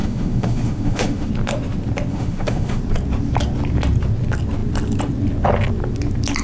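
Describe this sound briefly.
Close-miked biting and chewing of a glazed Krispy Kreme doughnut: soft crunches and frequent sharp mouth clicks, over a steady low background rumble.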